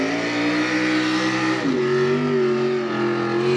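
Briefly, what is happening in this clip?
Pickup truck's engine running at high revs under heavy load while pulling a weight-transfer sled.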